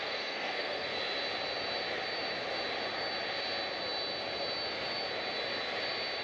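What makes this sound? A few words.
airplane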